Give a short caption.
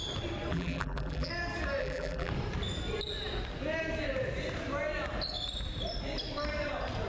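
Basketball bouncing on a hardwood gym floor during play, with players and spectators calling out, echoing in a large hall.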